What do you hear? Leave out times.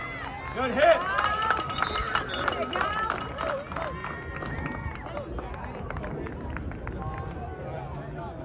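Sideline spectators and players at a youth football game yelling and cheering during a play.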